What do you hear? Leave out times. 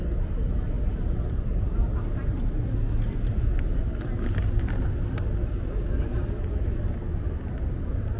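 Busy city-street ambience.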